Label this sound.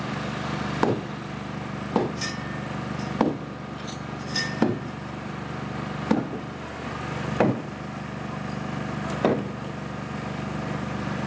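sledgehammer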